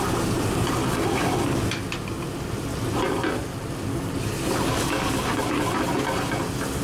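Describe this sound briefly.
Diced kielbasa sausage, garlic and floured chicken breasts sizzling in canola oil and butter in a hot sauté pan.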